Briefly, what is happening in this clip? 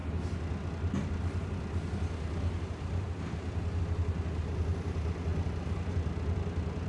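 Inside an Iveco Urbanway 18 Hybrid articulated bus under way: a steady low drivetrain rumble, with a faint whine that rises and falls in pitch as the bus speeds up and slows. A few short knocks and two brief spells of hiss come through the cabin.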